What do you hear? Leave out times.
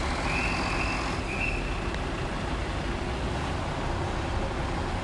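Street traffic of buses and cars with engines running.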